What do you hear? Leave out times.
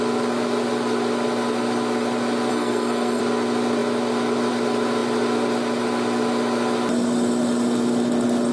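Metal lathe turning a bar of Grade 5 titanium.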